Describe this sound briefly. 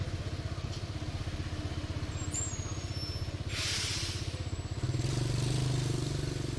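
Heavy lowboy truck's diesel engine running steadily at low revs, with three short hisses of released air from its air brakes spread through.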